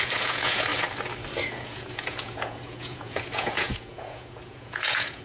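Plastic bag crinkling as crushed Oreo cookies are shaken out of it into a bowl of ice cream, fading after about a second. Then scattered light clicks, a knock about three and a half seconds in, and a brief louder scrape of a spoon in the bowl about four and a half seconds in.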